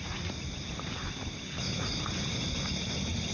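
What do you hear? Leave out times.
Steady chirring of crickets and other night insects over a low rumble of background noise, with a few faint short high chirps.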